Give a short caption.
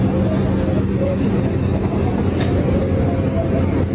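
An engine running steadily.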